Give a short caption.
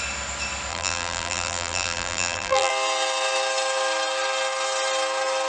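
Diesel locomotive rumbling past at the head of a passenger train, its engine sound building as it comes near.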